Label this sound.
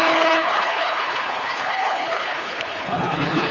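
crowd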